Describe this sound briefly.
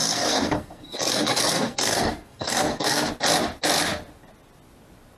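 Cordless drill driving a screw into the overhead header.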